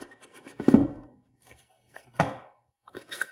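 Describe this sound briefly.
A cardboard box being handled and opened by hand.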